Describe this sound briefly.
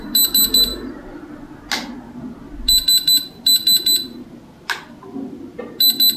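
Handheld Diamond Selector II thermal diamond tester beeping as its probe is pressed against a white stone.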